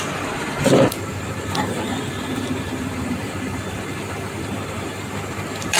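Steady hiss of semolina halwa cooking in a steel kadhai on a gas stove. There is a short clatter about half a second in and a brief louder noise near the end.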